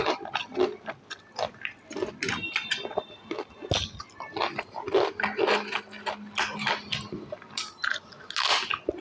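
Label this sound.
chip eating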